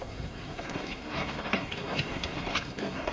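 Scattered light clicks and taps of metal tools and parts being handled on a riding-mower deck spindle pulley.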